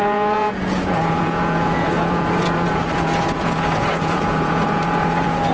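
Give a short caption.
Subaru Impreza WRX STI rally car's turbocharged flat-four engine running hard at steady revs, heard from inside the cabin over gravel road noise.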